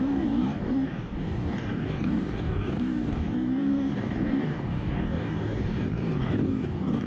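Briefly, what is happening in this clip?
Dirt bike engine being ridden hard.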